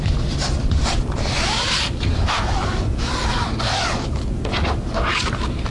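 Fingers rubbing and smoothing along the adhesive tape on a pamphlet binder's spine, pressing out air bubbles: a series of short brushing strokes with one longer sweep about two seconds in.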